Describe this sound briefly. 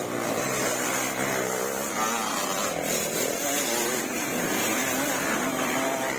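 A pack of motocross dirt bikes revving and accelerating past, many engines overlapping, their pitches rising and falling as the riders work the throttle and shift.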